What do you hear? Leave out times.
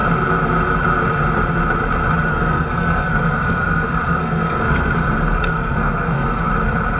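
Pro Mod Camaro drag car's engine running steadily at low speed, heard from inside the cockpit.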